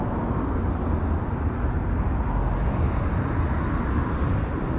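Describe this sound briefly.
Steady road traffic noise mixed with an uneven low rush of wind on a moving bicycle's microphone.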